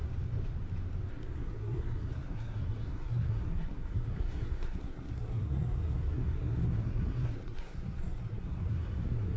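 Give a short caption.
Double-decker bus driving, heard from the upper deck: a steady low rumble of engine and road, with a whine that climbs slowly and drops back suddenly several times.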